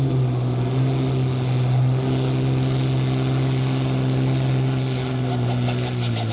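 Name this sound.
tractor engine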